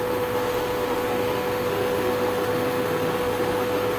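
Chicken pieces cooking in a frying pan on a running induction cooktop: a steady hiss with a steady hum under it.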